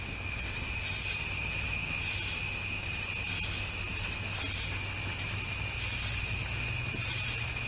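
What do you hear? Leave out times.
Night chorus of crickets: a steady high trill.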